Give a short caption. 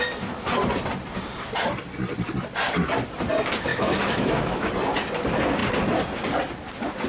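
Brown bear handling a large rubber tractor tire on a wooden plank deck: the tire knocks, scrapes and thumps against the boards in two long bouts.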